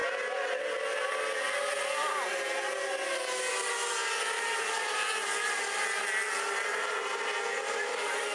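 Several winged Formula 500 speedway cars' engines running together as they circle the dirt track, overlapping engine notes that drift slowly up and down in pitch.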